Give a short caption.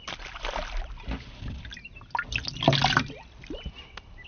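Water sloshing in a cooler as live bass are grabbed out by hand, and splashing as they are dropped into the pond's shallows, in about five separate splashes.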